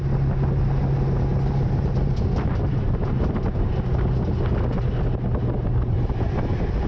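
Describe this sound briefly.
Steady rumble and rush of a 7.3 Powerstroke diesel pickup truck towing a load at road speed, picked up outside the truck with road and wind noise on the microphone.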